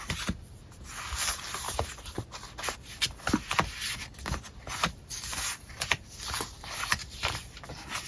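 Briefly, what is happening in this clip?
A stack of paper sticker sheets being handled and sorted: the sheets rustle and slide against each other as they are fanned out and laid down, with frequent sharp taps and a few louder ones.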